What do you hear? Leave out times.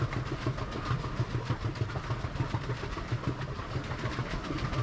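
Pedal boat under way: a steady churning and splashing of water from its pedal-driven paddle wheel, with a constant low rumble.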